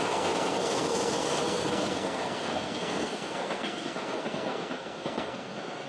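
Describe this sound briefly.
Keihan 8000-series electric train running out of the station: wheels clatter over rail joints in quick clicks.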